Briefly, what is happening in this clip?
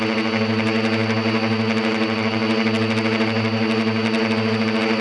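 Quadcopter's electric motors and propellers humming steadily at one constant pitch, heard close up from a camera mounted on the craft, with a faint high whine above the hum.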